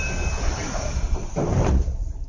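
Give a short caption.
Keio 1000 series train's sliding doors opening at a station stop.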